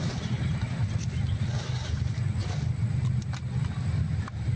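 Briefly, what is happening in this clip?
Steady low rumble of an engine running close by. A few sharp snaps come over it as the tough bracts of a raw banana heart are peeled off by hand.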